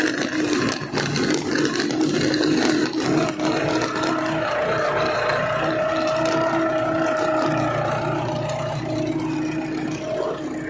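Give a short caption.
Tractor engine running steadily while pulling a seed drill through the field, with the drill's metal frame and seed box rattling.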